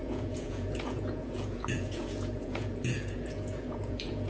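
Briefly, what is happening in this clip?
Metal fork and knife clinking and scraping against a glass plate.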